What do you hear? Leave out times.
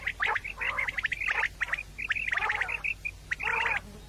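Female common quail calling.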